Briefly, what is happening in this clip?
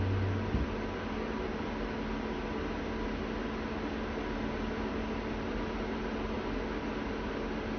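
Steady hum of an LM-68M3 tram heard from inside the car.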